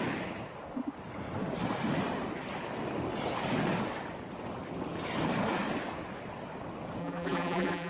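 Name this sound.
ocean waves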